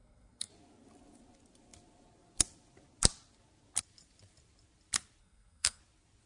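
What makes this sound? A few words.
slime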